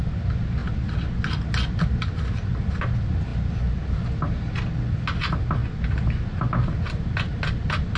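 Light, irregular clicks and ticks of metal wing nuts being spun by hand onto the collimation screws of a telescope mirror cell, over a steady low hum.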